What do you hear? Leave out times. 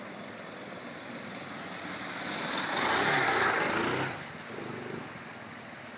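Motorcycle engines running in a stream over the steady rush of flowing water.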